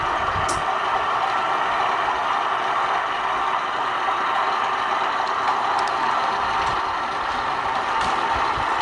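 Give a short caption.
Diesel locomotive running steadily as a freight train passes.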